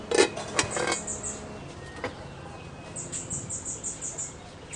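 Aluminium pot lid set down on a metal stockpot, clanking two or three times with a short ring in the first second. After that, runs of rapid, very high-pitched chirps, several a second, come and go.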